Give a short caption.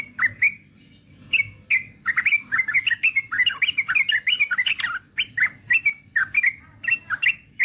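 Yellow-vented bulbul (trucukan) singing.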